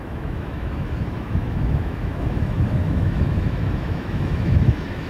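Diesel passenger train running into the station: a low engine and wheel rumble growing steadily louder.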